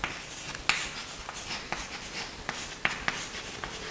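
Chalk writing on a chalkboard: faint, irregular taps and short scratches of the chalk stick as words are written, the sharpest tap about a second in.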